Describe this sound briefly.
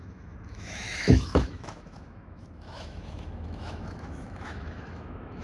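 Small RC car driving on concrete, its electric motor whirring and tyres scraping.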